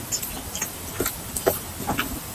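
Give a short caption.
A person chewing and lip-smacking while eating roast chicken with her fingers, heard close up.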